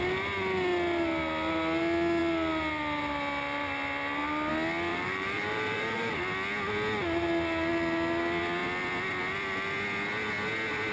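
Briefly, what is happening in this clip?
A Moto2 race bike's Honda 600 cc inline-four engine, heard onboard.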